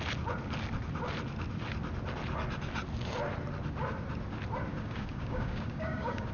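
Belgian Malinois panting rapidly with her mouth open, a quick regular rhythm of about two breaths a second.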